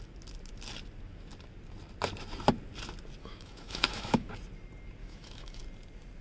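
Sun visor being handled through its protective plastic wrap: faint crinkling of the film, with four soft clicks in two pairs near the middle as the vanity mirror cover is worked.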